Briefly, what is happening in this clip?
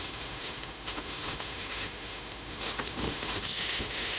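Paper rustling as the layered pages and tucked-in cards of a handmade junk journal are lifted and a page is turned.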